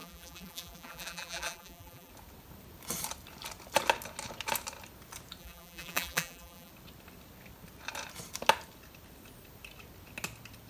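Cat crunching dry kibble: faint clusters of crisp crunches that stop about ten and a half seconds in.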